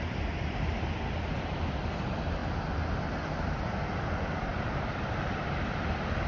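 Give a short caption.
The Rhine Falls heard from across the river basin: a steady, gentle rush of falling water.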